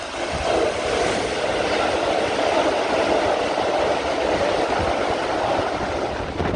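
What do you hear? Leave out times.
Keikyu Line electric train passing close at speed.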